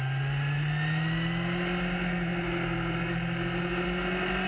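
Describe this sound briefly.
Honda CB1000R's inline-four engine heard from the rider's seat while riding, over steady wind and road rush.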